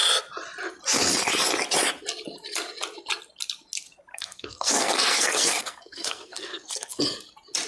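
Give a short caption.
Close-miked eating sounds of mutton curry eaten by hand: wet chewing and many quick lip smacks.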